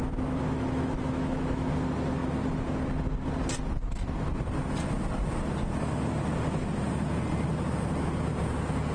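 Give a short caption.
The truck's Cummins ISM diesel engine running steadily with a constant low hum.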